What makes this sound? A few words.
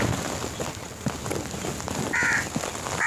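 crow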